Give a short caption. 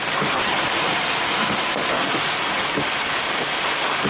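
Heavy rain on a car's roof and windshield.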